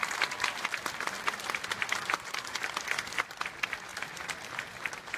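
Audience applauding, the clapping thinning and fading out toward the end.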